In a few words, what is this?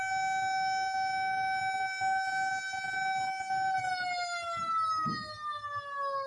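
siren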